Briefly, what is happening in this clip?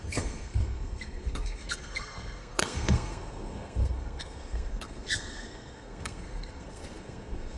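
Badminton rally.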